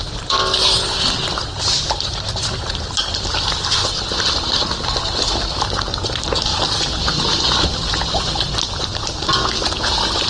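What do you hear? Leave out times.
Sohan halwa mixture sizzling and bubbling in ghee in an iron karahi as a metal spatula stirs and scrapes it.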